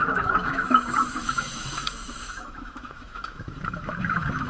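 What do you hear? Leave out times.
Scuba diver breathing underwater through a regulator.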